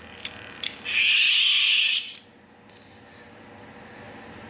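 Light metallic clicks of the pommel threading onto the lightsaber hilt, then about a second in a loud hiss lasting just over a second and cutting off sharply, from the hilt's small speaker as its sound board powers up when the pommel closes the circuit.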